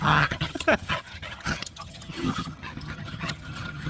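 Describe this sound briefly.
Two dogs play-wrestling on grass.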